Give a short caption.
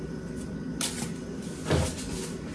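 Kitchen handling sounds over a steady low hum.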